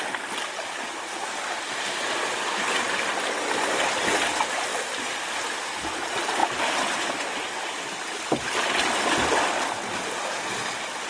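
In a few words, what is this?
rowing oars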